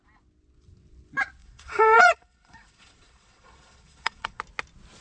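Goose call blown close by: a short note a little over a second in, then a loud honk that breaks from a low note to a higher one about two seconds in. Near the end comes a quick run of sharp clicks.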